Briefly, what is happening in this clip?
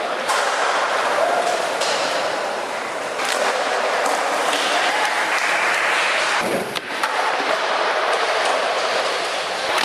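Skateboard wheels rolling over a smooth concrete floor inside a large metal warehouse, with the sharp slaps and knocks of board pops and landings scattered through, and some voices.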